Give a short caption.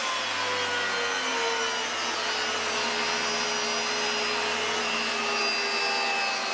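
Makita 2020 jointer running with a Byrd Shelix helical segmented cutter head, planing a light 0.01-inch pass off a knotty hard white maple board. The cut is loud and continuous.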